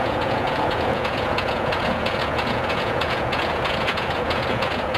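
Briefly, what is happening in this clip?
Belt of linked 20 mm rounds rattling and clicking as it is fed into a Phalanx CIWS ammunition loader, over a steady machinery drone with a held hum.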